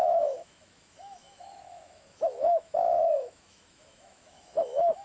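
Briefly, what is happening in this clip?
Spotted dove (tekukur) cooing.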